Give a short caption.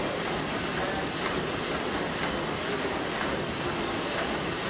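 Liberty ship's triple-expansion reciprocating steam engine running at full speed.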